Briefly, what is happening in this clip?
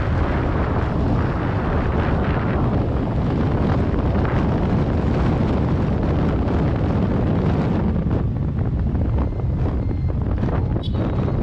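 Heavy wind buffeting a GoPro action camera's microphone on a moving motorcycle, a loud, steady low rush with the motorcycle's running noise underneath.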